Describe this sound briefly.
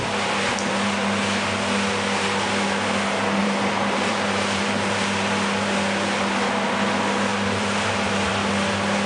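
Rotary floor scrubber running steadily, its electric motor humming as the brush scrubs a soaked, foamy rug.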